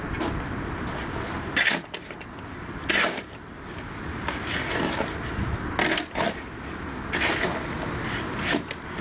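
Short scrapes and knocks from stone and tool work on driveway kerbstones, coming irregularly about seven times, over a steady low rumble.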